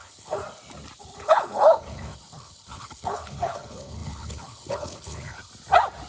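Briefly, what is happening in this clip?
Bully-breed dog barking over and over in short, sharp, irregular bursts, worked up by a toy held above it.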